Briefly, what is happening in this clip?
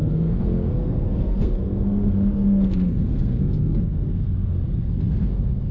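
2002 Audi TT's turbocharged 1.8-litre four-cylinder, heard from inside the cabin through a non-resonated Milltek cat-back exhaust, rising and falling in pitch over and over as the car accelerates hard and slows for the cones, with short stretches held at high revs.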